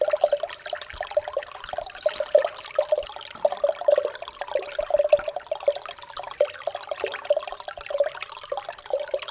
Differdange, Luxembourg - Concretion
In the underground mine, water flowing in a concretion makes a strange noise falling in a small hole.